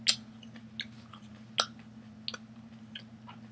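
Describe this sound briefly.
A person chewing a fresh Trinidad Scorpion Moruga Red chili pod with his mouth closed: faint, scattered mouth clicks and crunches.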